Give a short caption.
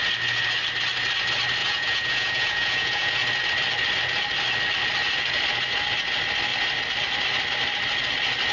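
Antique Rockford metal lathe running with a steel plate spinning in its four-jaw chuck: a steady mechanical whine over gear and drive noise.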